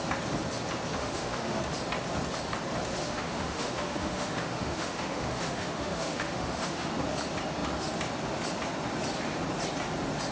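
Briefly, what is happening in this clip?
YW-1150E automatic paper embossing machine running: a steady mechanical hum of rollers and conveyor with a fast, regular ticking as sheets are fed through.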